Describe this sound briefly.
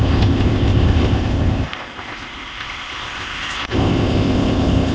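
Bus engine and road noise heard from inside the cabin of a moving APSRTC express bus.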